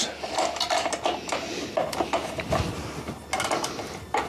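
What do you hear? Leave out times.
Irregular metallic clicks and clinks of a torque wrench tightening up-pipe bolts on a 7.3 Powerstroke diesel engine, set to 20 foot-pounds.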